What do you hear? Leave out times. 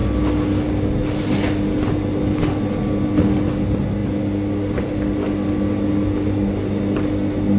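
Steady electric hum of an industrial sewing machine's motor, with a few brief rustles of cloth being handled.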